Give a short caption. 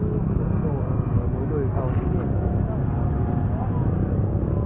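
Motorbike engines idling in a waiting crowd: a steady low rumble under many voices chattering at once.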